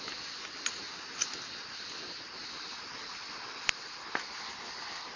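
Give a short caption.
Wood fire with stones heating in it, stirred with a small shovel: four sharp cracks and knocks.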